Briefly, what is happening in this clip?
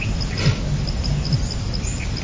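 Insects chirping without a break: a high steady drone with a fast pulsing trill a little lower in pitch, over a low rumble, with scattered clicks and knocks.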